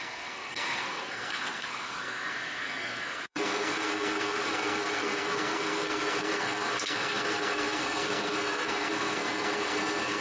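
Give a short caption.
Steady whirr of an electric blower at a soldering bench while a blown MOSFET is desoldered from a graphics card's power stage, with a few faint clicks of tools on the board.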